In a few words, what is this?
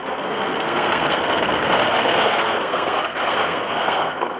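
wind noise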